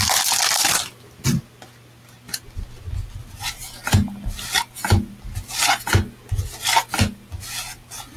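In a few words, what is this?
card pack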